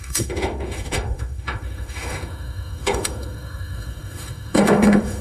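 A long-reach lighter being clicked at a camp stove burner: scattered sharp clicks and small knocks, the sharpest just under half a second in, then a louder short clatter about four and a half seconds in.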